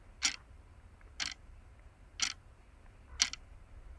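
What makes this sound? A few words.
ticking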